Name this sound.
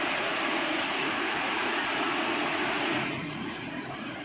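car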